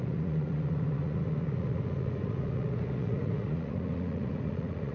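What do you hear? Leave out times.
Diesel engine of a 2011 Dodge Ram 5500 chassis-cab truck, heard from inside the cab as the truck accelerates to highway speed.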